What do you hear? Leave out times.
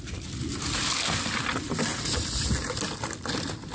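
Dry dead wood being worked.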